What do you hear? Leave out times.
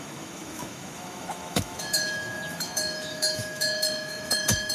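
A long rod jabbed down into earth at a post hole, giving three heavy thuds.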